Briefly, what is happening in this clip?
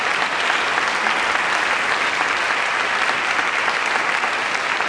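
Large audience applauding steadily.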